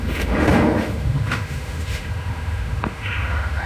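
Light plastic knocks and clicks of a scrapped AOC LCD monitor being set down on a table on its stand and let go, with a small thud about a second in and a sharper click about three seconds in.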